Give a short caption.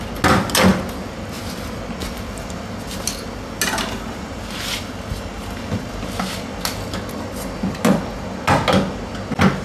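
Scattered clicks, knocks and short scrapes of hand tools and plastic panel parts as a front-load washing machine is taken apart.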